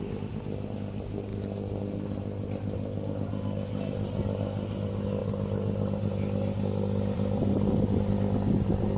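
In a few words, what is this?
boat engine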